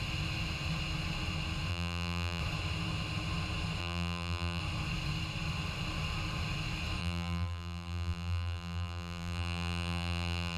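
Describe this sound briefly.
Kawasaki Ultra 150 jet ski's three-cylinder two-stroke engine and jet pump running steadily while cruising.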